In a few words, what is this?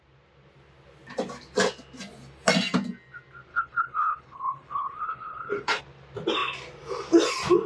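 whistling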